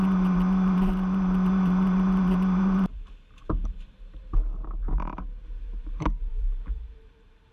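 Yamaha FZ-series inline-four motorcycle engine running at a steady highway cruise, one held note, cut off suddenly about two and a half seconds in. After that come scattered knocks and clicks of gear being handled on the stopped bike, growing quieter near the end.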